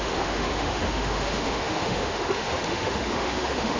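Shallow creek running over a rocky riffle: a steady rush of water, with a single light click just after the start.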